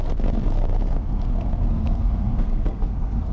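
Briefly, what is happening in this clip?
Vintage Peugeot UJ-10 ten-speed bicycle riding along a road: a steady low rumble of tyres and wind, with a few short rattles now and then.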